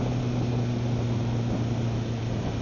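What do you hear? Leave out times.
Motorcycle engine running under way, with wind and tyre noise on the wet road. The engine note sinks slowly as the bike slows into a bend.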